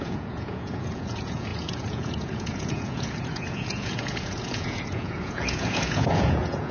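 Water being poured into a plastic bottle, filling it about halfway for a homemade water rocket: a steady pouring trickle. A brief loud bump of noise comes about six seconds in.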